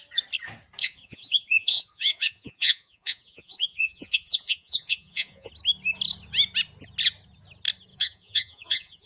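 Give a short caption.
Long-tailed shrike singing a fast, unbroken stream of varied chirps, trills and short whistles, packed with mimicked calls such as tree-sparrow chatter.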